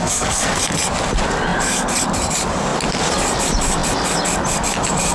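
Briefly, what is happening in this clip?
Spray paint artwork being worked by hand.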